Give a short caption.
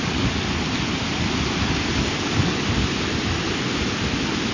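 Ocean surf breaking on the shore as a steady rush, with wind rumbling on the microphone.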